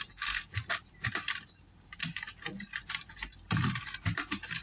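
Typing on a computer keyboard: a run of irregular, quick keystrokes, with one heavier key hit about three-quarters of the way through.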